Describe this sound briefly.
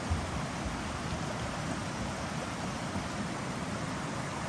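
Spring water gushing up and running over rocks in a stream, making a steady rushing sound.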